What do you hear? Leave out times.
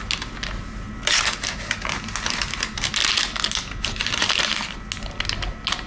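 Parchment paper rustling and crinkling under a small metal spatula spreading batter over a lined sheet pan. The rustling scrapes come in stretches.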